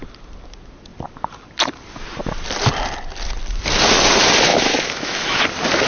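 Thin plastic bag crinkling and rustling as it is grabbed and lifted, loudest about three and a half to four and a half seconds in, with a light knock about one and a half seconds in.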